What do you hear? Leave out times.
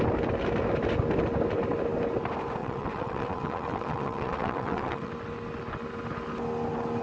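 Speedboat's outboard motor running at speed over open water, a steady engine hum over the rush of water. The sound changes abruptly a few times.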